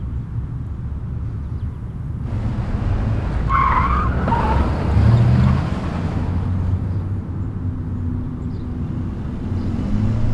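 Road traffic passing: a pickup truck and a sedan drive by with a steady low engine hum, and a short high squeal about three and a half seconds in.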